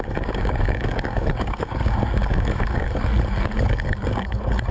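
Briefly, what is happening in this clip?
Wind buffeting the microphone of a bike-mounted action camera and the bike rattling and jolting over a rough hillside track during a mountain-bike descent.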